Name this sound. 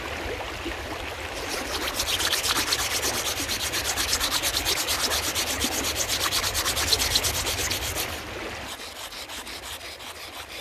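rock scraping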